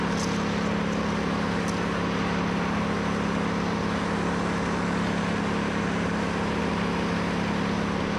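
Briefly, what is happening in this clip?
An engine running steadily at a constant speed, its pitch not changing.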